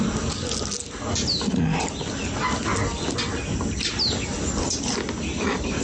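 Crisp-fried purple sweet potato gemblong torn apart by hand, its hard fried crust crackling and rustling with many small clicks. A bird gives short, falling high chirps several times.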